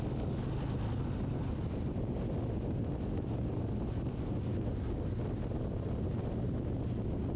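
Harley-Davidson Road King's V-twin engine running steadily at cruising speed, mixed with heavy wind rush on the microphone.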